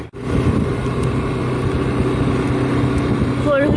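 Steady engine and road noise of a moving motorized two-wheeler, heard from the rider's seat, with a low hum throughout. A voice starts near the end.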